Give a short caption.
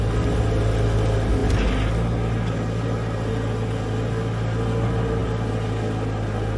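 Mini excavator's diesel engine running steadily under the operator, with the hydraulics working the boom and bucket as it digs.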